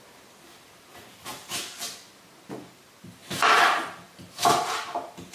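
Knife cutting apple on a cutting board: a few soft cuts, then three loud chops about a second apart as the blade strikes the board.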